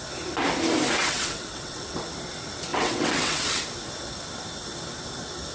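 Dry rice being measured out with a mug: grains pouring into a saucepan and the mug scooping through rice in a plastic tub. Two short rustles, each about a second long, the first about half a second in and the second about two and a half seconds in.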